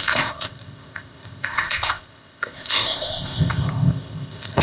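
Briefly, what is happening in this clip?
Motorcycle drive chain and small metal fittings handled by hand: scattered light metallic clicks and clinks at irregular intervals.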